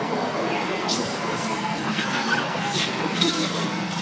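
Short high-pitched macaque squeals, several of them from about a second in, over a steady background noise.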